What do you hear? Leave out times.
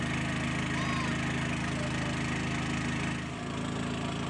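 A wooden boat's motor running steadily under way.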